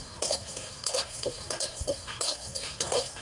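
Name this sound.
spatula and pan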